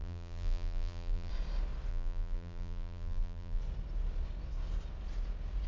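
Freight cars rolling past on the track, a steady rumble of steel wheels on the rails.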